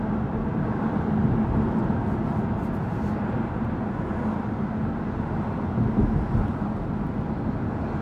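A BMW car's cabin while driving slowly along a town street: a steady rumble of tyre and road noise with a low, even hum running under it.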